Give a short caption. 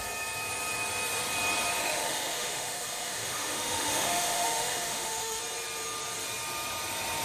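Steady rushing roar of carpet-extraction vacuum suction drawing air and water up through a VANTOOL Hybrid Glide cleaning wand as it is stroked across carpet. A faint whistle wavers in pitch, and the level swells and eases with the strokes.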